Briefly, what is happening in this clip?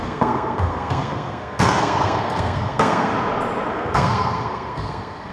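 A wallyball rally.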